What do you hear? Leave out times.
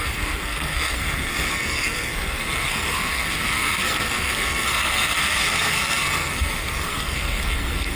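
Sailboat under way: water rushing along the hull and wind buffeting the microphone, in a steady wash that swells a little a couple of times.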